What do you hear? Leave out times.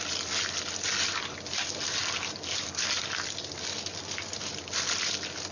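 A hand in a disposable plastic glove kneading marinated sliced meat and vegetables in a stainless steel bowl: continuous wet squishing and crinkling of the glove, with many small clicks and a few low knocks.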